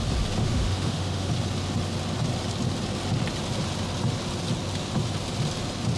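Heavy rain pelting a car's roof and windshield, heard from inside the cabin as a steady hiss with many small irregular taps.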